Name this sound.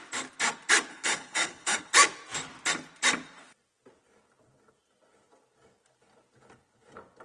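scraping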